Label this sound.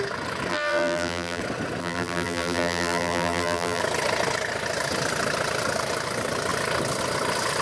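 diesel locomotive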